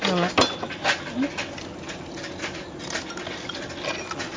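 Chopsticks tapping and clinking against small ceramic rice bowls during a meal: scattered light clicks at an uneven pace.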